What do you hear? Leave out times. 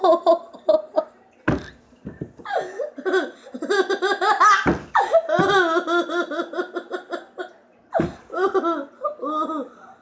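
A person laughing hard in high-pitched fits, several long bursts of laughter broken by short pauses.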